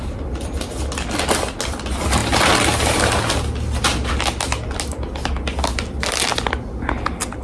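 Clear plastic packaging around an Apple Watch band crinkling and rustling as it is handled, in irregular bursts with small clicks, loudest about two and a half seconds in.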